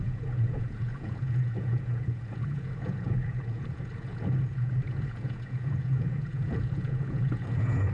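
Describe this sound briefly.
Water rushing along and slapping against the hull of a Viper sailboat under sail, mixed with wind on the microphone: a steady low rush broken by frequent knocks of waves against the hull.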